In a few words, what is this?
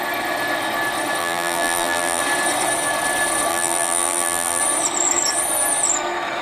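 lathe drilling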